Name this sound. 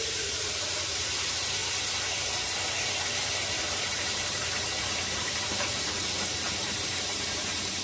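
water tap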